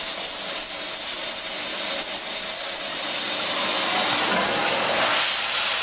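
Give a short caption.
Induction hardening of a gear: a steady hiss.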